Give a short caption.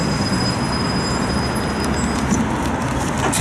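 71-619A tram running in and braking to a stop close by.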